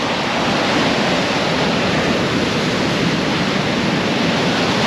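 Ocean surf breaking and washing over a sandy beach close by: a loud, steady rush of white water.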